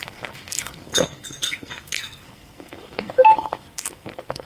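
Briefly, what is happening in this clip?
Close-miked eating of a milk-brick cake topped with crushed chocolate cookie crumbs: bites, chewing and crunching with many small wet clicks.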